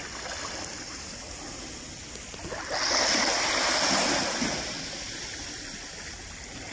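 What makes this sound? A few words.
waves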